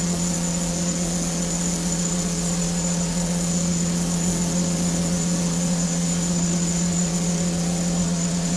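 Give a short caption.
Steady electrical mains hum, a low buzz with a faint high whine above it, unchanging throughout.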